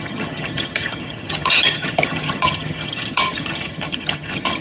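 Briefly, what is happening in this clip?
A metal spoon stirring a thick, moist vegetable filling in a glass mixing bowl. A soft, continuous scraping and mixing noise runs under scattered sharp clinks of the spoon against the glass, about half a dozen of them.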